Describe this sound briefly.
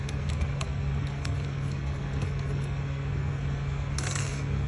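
Steady low hum of the Creality Ender 3 3D printer's fans, with small plastic and metal clicks from fingers working the extruder lever and filament. A few louder clicks stand out.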